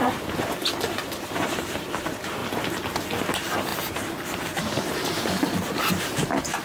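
Newborn golden retriever puppies nursing and squirming against their mother: a short, wavering squeak right at the start, then small clicks, snuffles and rustling on the blanket.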